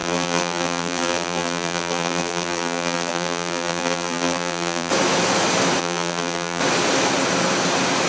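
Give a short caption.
Hwacheon VT-1150+ vertical turning center rough-turning the outside diameter of an SCM430 steel part.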